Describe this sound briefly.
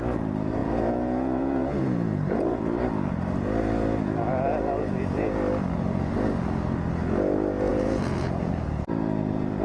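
Motocross dirt bike engine revving up and dropping back over and over.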